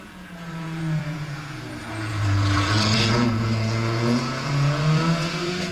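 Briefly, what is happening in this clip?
Rally car engine working through a gravel hairpin.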